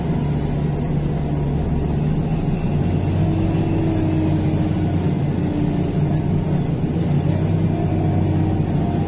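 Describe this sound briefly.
John Deere front loader's diesel engine running, heard inside the cab. Its note rises and falls several times as the machine drives and lifts its loaded bucket.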